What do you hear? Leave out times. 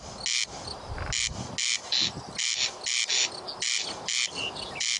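Corn crake calling.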